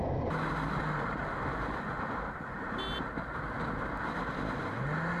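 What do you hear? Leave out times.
Motorcycle riding at freeway speed, wind rush and engine noise, fading as the bike slows and pulls onto the shoulder.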